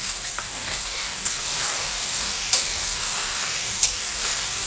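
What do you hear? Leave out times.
Food sizzling in hot oil in a pan, a steady frying hiss with scattered sharp clicks and pops from the cooking.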